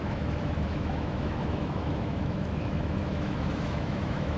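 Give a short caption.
Steady low hum of a motor, with wind and water noise over it.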